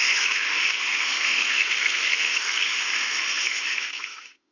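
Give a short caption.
Running water.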